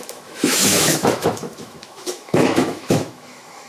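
A cardboard shipping box being unpacked by hand: a papery scrape and rustle about half a second in as the inner box slides out, then two sharp knocks near the end as the boxes are set down.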